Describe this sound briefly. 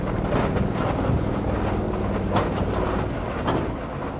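Boat-lift machinery hoisting a RIB out of the water on a cradle: a steady mechanical hum with repeated clanks and knocks.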